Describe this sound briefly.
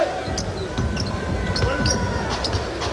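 Basketball game sound in an arena hall: a ball bouncing on the hardwood court over a steady crowd murmur with scattered voices.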